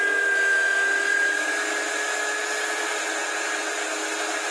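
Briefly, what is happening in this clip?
Homemade drill press running steadily with a constant whine while boring small holes through a plywood block.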